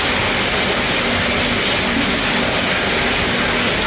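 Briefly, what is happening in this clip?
Heavy rain falling: a steady, even rushing hiss.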